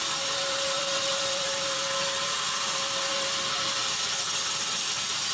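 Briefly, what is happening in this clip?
Sawmill band saw blade cutting lengthwise through a teak log, a steady sawing noise with the mill machinery running.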